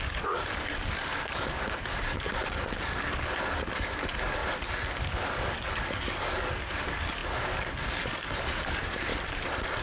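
Mountain bike rolling fast over a loose gravel road: tyres crunching on the stones and the bike rattling over bumps, with steady wind rumble on the handlebar camera's microphone. A brief squeak sounds about half a second in.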